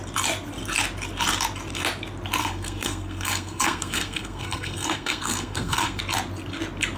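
A small chilled crab's shell being bitten and chewed: an irregular run of sharp, crisp cracks and crunches, several a second.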